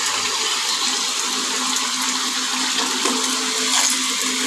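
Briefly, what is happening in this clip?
A quesadilla deep-frying in plenty of hot oil, sizzling with a steady hiss.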